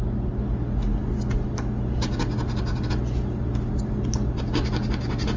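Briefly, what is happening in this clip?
A metal coin scraping the scratch-off coating on a paper lottery ticket.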